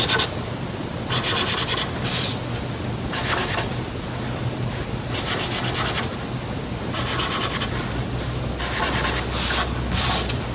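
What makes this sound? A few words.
marker pen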